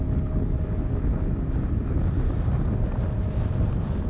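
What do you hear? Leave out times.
Steady road and wind noise from a moving car, with wind rumbling on the microphone.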